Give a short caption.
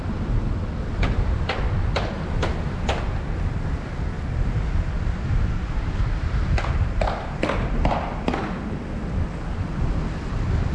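Low, fluctuating rumble of a car driving slowly along a village street, with wind buffeting the car-mounted camera's microphone.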